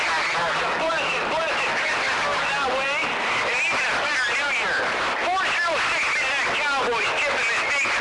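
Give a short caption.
CB radio receiver playing garbled, overlapping voices from other stations over heavy static, none of it clearly intelligible.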